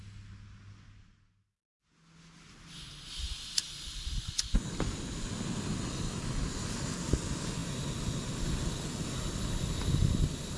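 A backpacking gas canister stove being lit: two sharp clicks a few seconds in, then the burner catches and runs with a steady hiss.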